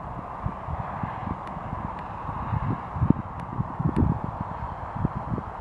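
Cessna 172 landing, its engine a faint steady hum at low power, under irregular gusts of wind buffeting the microphone.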